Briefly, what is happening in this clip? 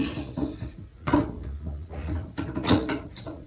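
Irregular clicks, knocks and light rattles of small fittings and screws being handled and fitted by hand under a kitchen sink.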